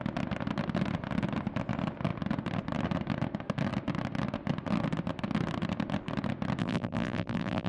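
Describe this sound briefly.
Fireworks going off in a rapid, continuous barrage.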